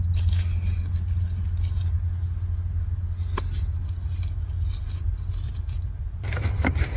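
Wet shampoo cap rustling faintly as it is adjusted over the hair, then crinkling and rubbing much more densely from about two-thirds in as both hands massage it against the scalp to work up the shampoo. A steady low hum runs underneath.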